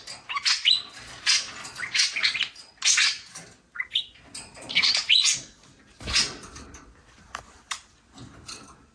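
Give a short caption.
Budgerigars chattering: a run of short, high chirps and warbles that come in quick bursts, on and off.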